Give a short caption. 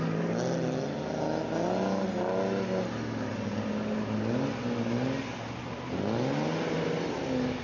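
Off-road 4x4's engine revving hard in repeated surges.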